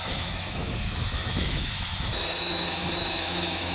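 Electric power sander running steadily with a high motor whine as it sands epoxy filler on the underside of a yacht's keel bulb.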